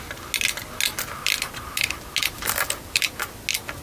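Mah jongg tiles clicking as they are picked one by one from the pile and set onto a plastic tile rack: a quick, irregular string of sharp clicks.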